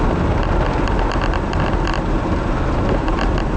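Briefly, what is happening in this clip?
Steady low road and engine rumble inside a car driving on a city street, with faint, irregular light ticks scattered over it.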